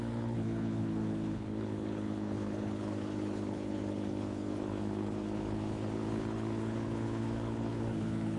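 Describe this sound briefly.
Small sport motorcycle engine running hard at a steady, fairly high pitch while under way.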